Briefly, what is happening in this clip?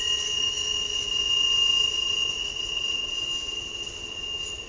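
Train wheels squealing as railroad cars roll past: several steady high-pitched squeals that shift in pitch and overlap, over a low rumble.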